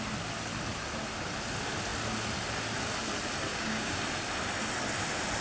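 Steady outdoor wash of wind and sea surf.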